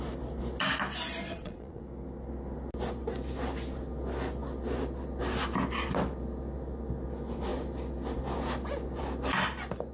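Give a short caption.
Santoku knife slicing through a raw eggplant and knocking on a wooden cutting board.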